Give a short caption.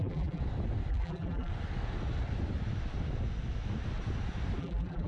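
Steady wind noise buffeting the microphone of a cyclist's action camera at riding speed on a windy road ride.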